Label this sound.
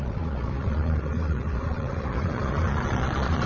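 car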